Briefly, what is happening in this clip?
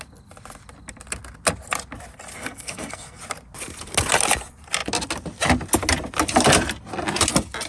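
Plastic dashboard trim and connectors of a Mercedes-Benz W166 ML350 being handled and pried with a small tool.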